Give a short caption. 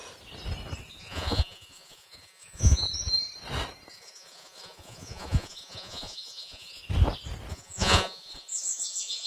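Forest birds chirping and trilling in short high calls, with a few brief soft thumps and rustles scattered through.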